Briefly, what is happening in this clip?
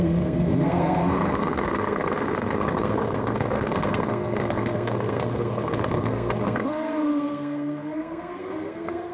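A drag-racing motorcycle engine revving and pulling hard, its pitch climbing steadily, heard in several cut-together clips that change abruptly.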